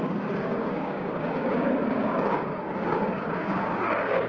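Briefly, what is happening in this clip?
Eurofighter Typhoon's twin EJ200 turbofan engines running at high thrust as the fighter climbs away after takeoff: a loud, sustained jet roar with falling sweeps in pitch as it passes.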